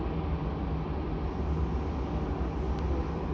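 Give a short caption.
Tram travelling along its track, heard from inside the driver's cab: a steady rumble of the running gear on the rails with a constant low hum underneath.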